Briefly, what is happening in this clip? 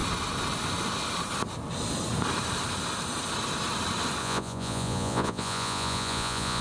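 Handheld plasma cutter cutting through steel rake tines: a loud, steady hissing rush, broken by brief pauses between cuts several times.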